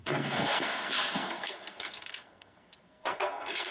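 A loud sudden report about a quarter second in, dying away over about a second. Then the Springfield 1898 Krag rifle's bolt action is worked: a run of sharp metallic clicks and clacks in two bursts, with a thin ringing clink of metal.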